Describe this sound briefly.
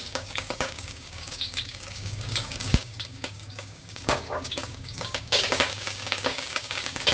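Garlic and shredded dried food sizzling in a little oil in a stainless steel wok, stirred with a metal spatula that scrapes and clicks against the pan over and over.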